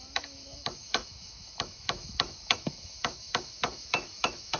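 Hammer driving nails into a wall of stacked logs: quick, evenly paced blows, about three to four a second, starting about half a second in.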